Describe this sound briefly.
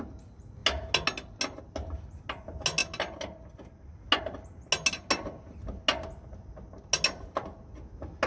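Hand ratchet clicking in repeated short runs as it is swung back and forth on the top mounting bolt of a semi truck's front shock absorber, loosening the bolt while a wrench holds the nut.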